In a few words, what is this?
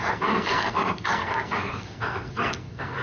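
dog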